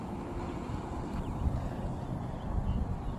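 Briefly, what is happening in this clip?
Steady hiss with low wind rumble on the microphone while a jet torch lighter lights the igniter fuses in two pots of thermite.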